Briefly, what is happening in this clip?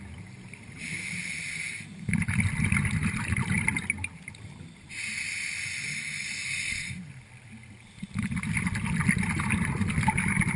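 Scuba diver breathing through a regulator, heard through the camera's waterproof housing.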